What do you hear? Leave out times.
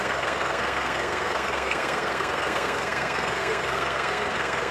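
Mahindra 8560 diesel tractor engine working hard under full load as the tractor pulls against a chained load cell, with its tires spinning on the sandy concrete floor.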